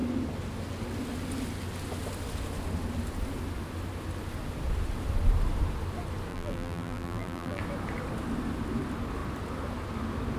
Ferry Ln, United Kingdom - Riverside Meditation, South Stoke
Riverside meditation on the banks of the Thames at South Stoke on a sunny Tuesday afternoon. The wind rustling the bushes overhanging the river is layered with the sounds of pleasure boats and trains passing by, aircraft from nearby RAF Benson and Chiltern Aerodrome, and people relaxing in the gardens of the properties on the opposite side of the river. Recorded on a Tascam DR-40 using the on-board microphones (coincident pair) and windshield.
15 August